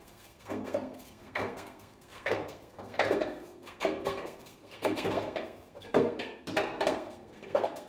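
Hand tool prising open the folded edge of a steel car door skin: a run of metallic scraping and clinking strokes, about one a second.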